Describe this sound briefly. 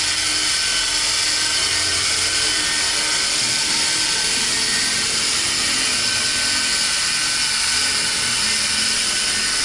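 E-Sky Honey Bee fixed-pitch RC helicopter hovering: a steady high-pitched whine of its electric motors and gearing with the buzz of the spinning rotors.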